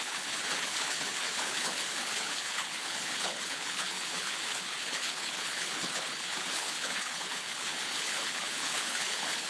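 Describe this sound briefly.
Hail storm: hailstones and rain pelting the lawn, pavement and parked cars in a dense, steady clatter.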